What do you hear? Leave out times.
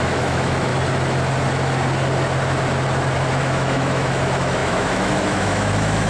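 Five-car KiHa 85 series diesel railcar train pulling away and running past close by, its diesel engines droning under power.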